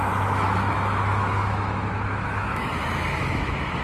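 Steady noise of a car on the move: a low engine hum under an even hiss of road noise. The hum eases a little about two and a half seconds in.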